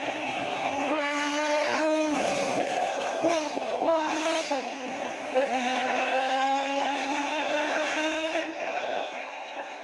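Porsche 911 GT3 rally car's flat-six engine at full racing revs. Its pitch swings up and down through gear changes and braking in the middle, then climbs steadily as the car accelerates away, fading near the end.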